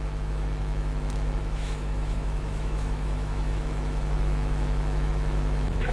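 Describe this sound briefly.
A steady low hum with several even overtones, unchanging in pitch.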